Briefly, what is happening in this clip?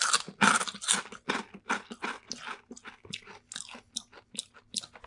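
Potato chips crunched and chewed close to the microphone.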